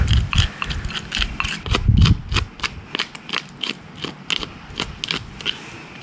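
A cheap plastic fish scaler scraping scales off a fish wing in quick repeated strokes, each one a short rasping scrape, about three or four a second.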